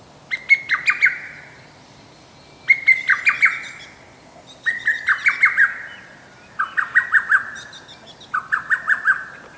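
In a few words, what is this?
lesser cuckoo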